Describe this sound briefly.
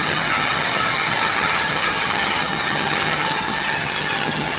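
Freight wagons rolling past at close range, a steady rumble and rattle of wheels on rail with thin high squealing tones from the wheels.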